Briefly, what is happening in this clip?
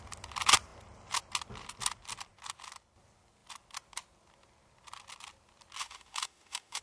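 A 3x3 Rubik's cube being speedsolved.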